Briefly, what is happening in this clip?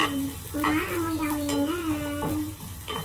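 Sliced ginger sautéing in a pot with a steady sizzle, while a bamboo spatula stirs it and clacks against the pot many times.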